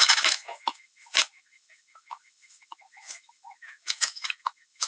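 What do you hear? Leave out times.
Small clicks, taps and brief rustles of a circuit board, solder wire and soldering iron being handled during hand soldering of LEDs, in scattered groups, with a faint steady high tone underneath.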